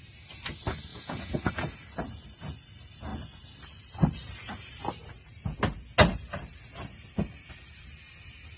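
Pneumatic nail gun firing into PVC brick moulding: two sharp shots close together about six seconds in, with lighter knocks and handling taps before them, over a steady high hiss.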